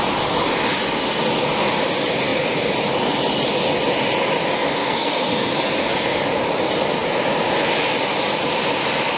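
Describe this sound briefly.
Eurofighter Typhoon jet engines running at ground idle while taxiing, a steady loud jet noise with a high whine over it.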